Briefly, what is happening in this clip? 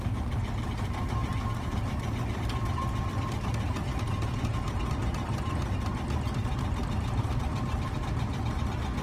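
Several vintage tractor engines running as the tractors drive slowly past, a steady low knocking beat.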